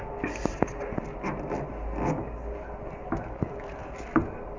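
Powdered laundry detergent trickling from a plastic measuring scoop into a washing machine's detergent drawer: a faint patter with scattered light clicks of plastic.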